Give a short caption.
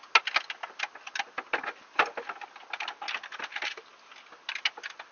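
Metal clinks, rattles and knocks from a rolling book cart's metal frame and basket being handled and taken apart.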